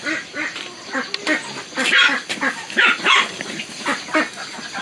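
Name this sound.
dog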